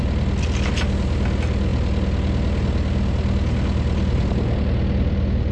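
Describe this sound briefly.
Large engine idling steadily, with a few light clicks.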